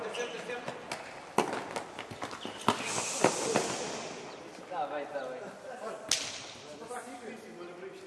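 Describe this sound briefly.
Futsal players shouting and calling to each other on an indoor court, mixed with the short knocks of the ball being kicked and bouncing on the hard floor.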